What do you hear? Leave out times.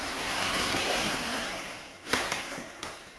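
FinishPro automatic drywall taper in use: drawn-out scraping and rustling of tape and mud, broken by frequent sharp clicks and knocks from the tool.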